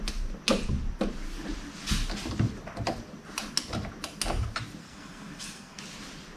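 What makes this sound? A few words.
handling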